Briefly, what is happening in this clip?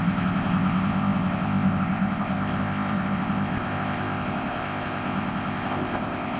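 Case 4T390 3.9-litre four-cylinder turbo diesel of a 1998 Case 580 Super L backhoe idling steadily.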